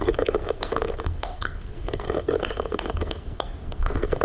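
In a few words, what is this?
hairbrush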